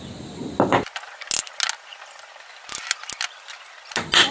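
PVC pipe fittings and small metal parts being handled on a wooden table: scattered light clicks, then two loud knocks near the end.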